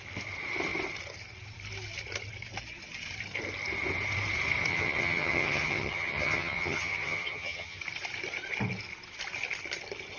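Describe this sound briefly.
Water running from a tap into an aluminium pot while hands swish and rub rice in it, washing the rice.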